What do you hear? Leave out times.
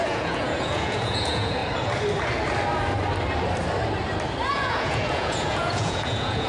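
Busy gymnasium ambience: echoing chatter from players and spectators, with balls thudding on the hardwood floor now and then and short high sneaker squeaks on the court.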